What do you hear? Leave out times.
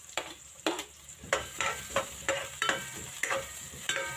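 Chopped onion and garlic sizzling in hot oil in a wok, while a metal spatula scrapes and clinks against the pan in quick, irregular strokes.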